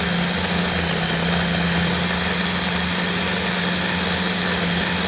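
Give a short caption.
Cookworks hand blender running steadily on its chopper-bowl attachment, mincing raw chicken breast with bread and spices.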